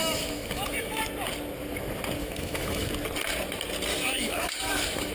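Street hockey play heard from a helmet-mounted camera: a steady rush of wind and movement noise, a few sharp knocks, the loudest near four and a half seconds in, and distant shouts from players.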